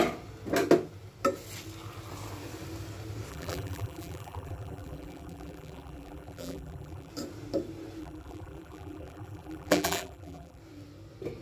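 A metal spatula scraping and clanking against an aluminium pot while stirring vermicelli, in a few separate sharp knocks. The loudest clank comes near the end, as a metal lid goes onto the pot. A steady low hum runs underneath.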